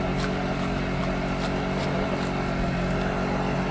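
A small engine running steadily at an even speed, with a light tick about two or three times a second.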